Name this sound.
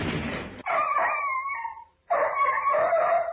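dog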